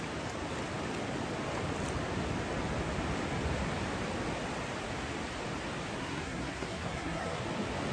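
Ocean surf rushing steadily on the shore, swelling a little midway and easing off again.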